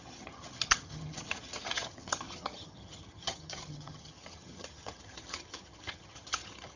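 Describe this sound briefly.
Sheet of printed paper being folded and creased by hand into a paper airplane: irregular rustling and crinkling with many short, sharp crackles throughout.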